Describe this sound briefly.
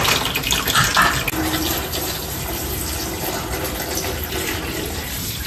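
Tap water running in a thin stream into a glass bowl of baby leaf salad greens in a stainless steel sink, splashing over the leaves.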